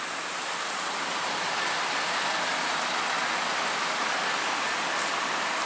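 Steady rushing splash of a fountain's water, an even hiss that grows slightly louder.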